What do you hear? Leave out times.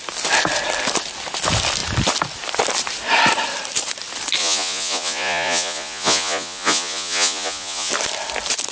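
Footsteps of a hiker walking at a steady pace on a leaf-littered, stony forest trail: an irregular run of crunching and crackling steps on dry leaves and stones.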